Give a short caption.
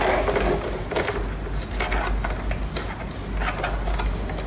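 Hands working in the plastic cuff housing of an arm-in blood pressure monitor while threading an airbag's air tube: scattered light clicks, taps and rustles.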